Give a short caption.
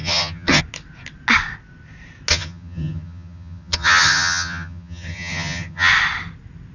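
A child making short breathy vocal noises.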